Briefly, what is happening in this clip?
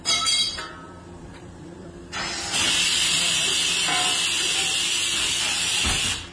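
Metal tools clinking on a tyre-remoulding mould's clamps.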